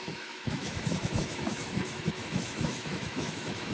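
Handheld camera's lens being wiped clean on a shirt: close, irregular rubbing and scuffing of fabric over the camera body and microphone, starting about a second in.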